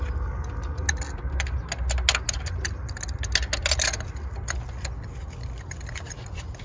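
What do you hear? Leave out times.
Socket and extension clicking and scraping against metal as new spark plugs are turned in by hand in the plug wells.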